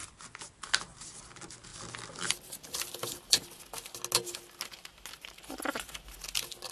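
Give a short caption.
A sheet of A4 paper being folded by hand: irregular rustling and crinkling with scattered short, sharp taps as the folds are creased flat.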